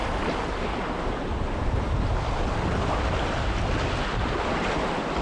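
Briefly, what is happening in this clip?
Rushing whitewater of the Arkansas River, a steady noisy wash, with wind noise on the microphone.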